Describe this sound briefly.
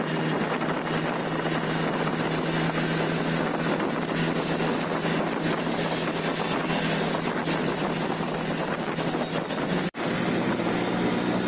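Auto-rickshaw engine running steadily on the move, with wind rushing over the microphone.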